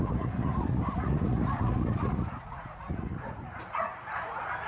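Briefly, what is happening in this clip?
A pack of hunting dogs barking and yelping.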